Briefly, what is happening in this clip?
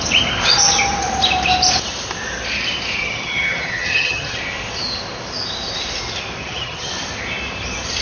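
Birds chirping and calling outdoors, short calls scattered throughout, over a steady low background rumble.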